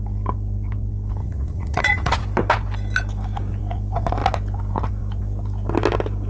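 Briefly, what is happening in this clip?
Close-miked biting and chewing of chalk and clay bars: a rapid run of short, sharp crunches.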